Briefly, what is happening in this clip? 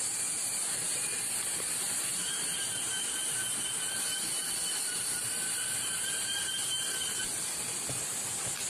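Forest insects droning steadily in a high, hiss-like band.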